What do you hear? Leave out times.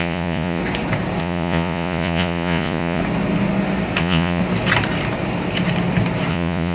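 Scattered light plastic clicks and knocks as a desk fan's front grille is twisted loose and lifted off, over a steady low hum.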